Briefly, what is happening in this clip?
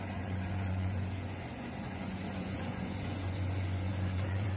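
Rice combine harvester running steadily as it cuts, with a low engine drone.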